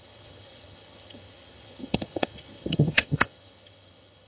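A few light taps and clicks in a quiet room: a short run about two seconds in, then a denser patch a little after three seconds that ends in two sharp clicks.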